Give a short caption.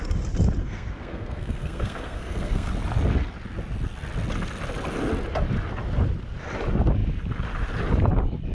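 Wind buffeting the microphone of a helmet camera on a mountain bike riding fast down a dirt trail, with steady tyre rumble that surges and dips and a few short knocks over bumps.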